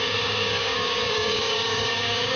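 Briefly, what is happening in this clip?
Honeybee colony humming steadily from the cluster of worker bees on the comb.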